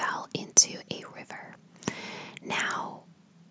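A woman whispering close to the microphone, with a few small sharp clicks among the words; the whispering stops about two and a half seconds in.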